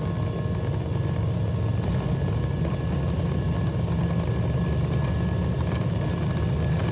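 Jet airliner engine noise heard from inside the cabin during the takeoff roll: a steady, loud low rumble with a thin, steady whine from the engines above it.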